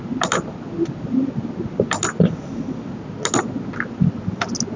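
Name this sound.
computer mouse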